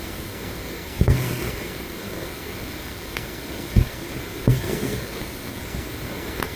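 Needle stitching through taut 14-count cross-stitch fabric: three soft thumps, about a second in, at four seconds and just before five, the first followed by a brief rasp of floss being drawn through. A few fainter ticks fall between them.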